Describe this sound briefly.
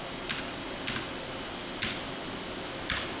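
Computer keyboard typing.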